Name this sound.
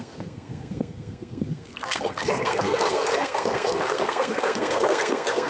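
water splashing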